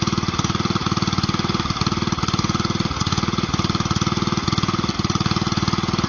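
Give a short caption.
Engine of a pond-draining water pump running steadily at a fast, even beat.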